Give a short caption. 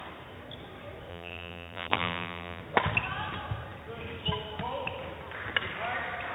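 Badminton racket hitting the shuttlecock during a rally.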